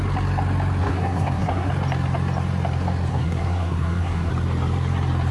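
Heavy diesel earthmoving machinery running steadily, its engine giving a deep, even hum. A light rhythmic clatter of about four ticks a second runs over it for roughly the first half, then fades.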